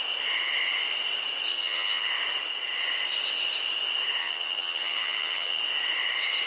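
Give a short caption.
Chorus of night insects.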